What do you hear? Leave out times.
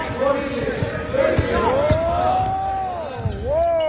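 Basketball game sound in a gym: many short sneaker squeaks on the wooden court, a basketball bouncing, and voices of players and spectators.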